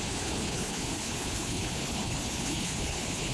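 Steady rushing of river water pouring through the gates of a barrage, an even noise with no breaks.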